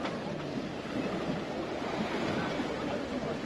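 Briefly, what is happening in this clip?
Steady wash of sea waves against the shore, with faint voices in the background.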